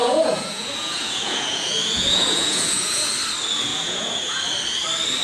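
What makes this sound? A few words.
RC car motor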